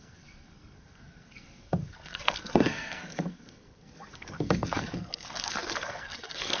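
A few knocks against a plastic kayak hull and water splashing as a hooked catfish is brought alongside the kayak. The loudest knock comes a little past two and a half seconds in.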